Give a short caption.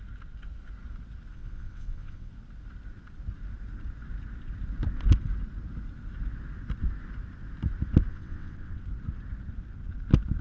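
Mountain bike ridden over a loose-gravel forest trail, heard from an onboard GoPro: a steady low rumble of tyres and movement, broken by frequent irregular sharp knocks and rattles as the bike goes over bumps.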